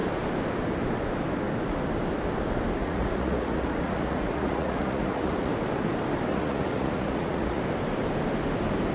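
Ocean surf breaking offshore and washing up a sandy beach: a steady rushing noise with no letup.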